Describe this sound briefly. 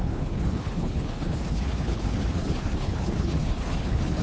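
Water pouring over the long concrete weir of the Thirparappu falls: a steady, unbroken rushing noise.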